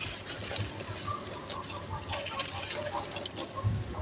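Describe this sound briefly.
Dry sand-cement chunks crushed and crumbled by hand: gritty crunching and crackling with many small irregular clicks as grains trickle and patter down.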